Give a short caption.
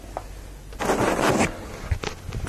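Large cardboard model box being handled and set back on a shop shelf: faint rustling and light knocks.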